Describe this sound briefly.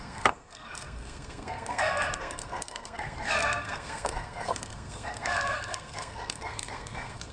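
Chickens clucking and a rooster crowing in repeated bouts, with scattered sharp clicks and knocks.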